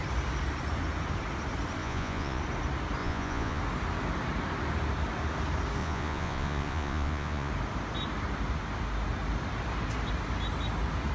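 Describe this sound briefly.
Steady rumble of engines and traffic, with nothing standing out above it.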